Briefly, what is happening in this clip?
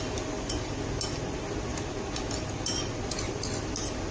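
Metal spoon clinking and scraping against a bowl as thick yogurt is scooped out.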